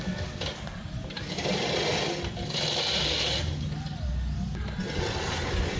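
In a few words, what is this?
lawn mower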